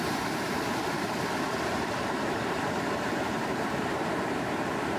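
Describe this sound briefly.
Water rushing steadily over rocks at Dudhsagar Falls.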